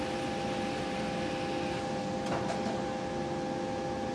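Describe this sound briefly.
Steady machine hum with two steady tones from a 1000 kW induction billet-heating furnace line running.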